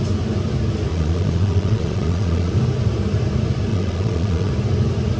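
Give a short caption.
Stainless steel pots, lids and utensils clinking and knocking now and then over a steady low rumble.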